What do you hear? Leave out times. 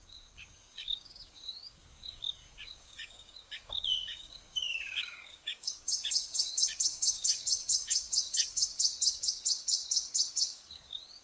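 Natural bush ambience of insects and birds: repeated high chirps and ticks.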